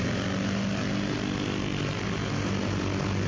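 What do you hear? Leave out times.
Road traffic on a busy hill road.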